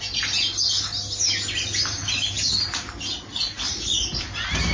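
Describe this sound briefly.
Many small aviary finches chirping and twittering at once, short high calls overlapping throughout, over a low steady hum.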